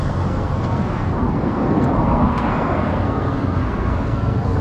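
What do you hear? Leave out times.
Road traffic going past: vehicles swell and fade several times over a steady low rumble.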